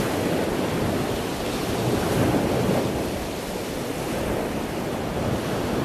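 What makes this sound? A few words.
ocean waves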